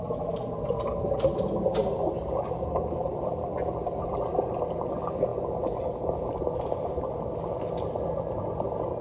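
Steady murmur of many indistinct voices in a large room, with a few sharp handling clicks.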